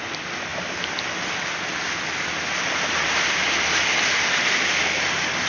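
Steady rushing of rain and floodwater heard from inside a vehicle driving through a flooded street, over the low hum of its engine; the rush swells about halfway through.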